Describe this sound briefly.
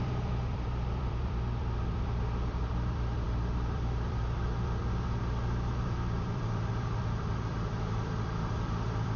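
Cessna 152's four-cylinder Lycoming engine and propeller running steadily in flight, a loud drone heard from inside the cockpit.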